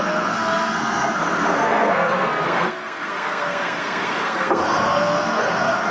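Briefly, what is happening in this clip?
SHARP EC-KP7F-A stick vacuum cleaner running with polyester skirt fabric sucked against its floor nozzle.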